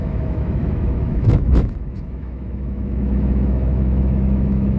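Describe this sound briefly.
A car driving steadily, its engine hum and tyre and road noise heard from inside the cabin, swelling and easing with speed.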